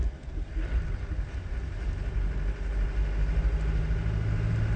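1993 Land Rover Defender 90's engine running as the truck drives along, a low rumble with a hum that grows stronger about four seconds in.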